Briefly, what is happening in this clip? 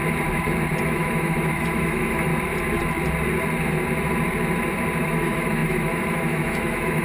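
Case IH tractor's diesel engine running steadily while pulling a field cultivator, heard from inside the cab as a constant drone with a steady high whine on top.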